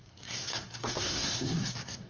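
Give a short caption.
Paper pages of a thick illustration book being turned one after another.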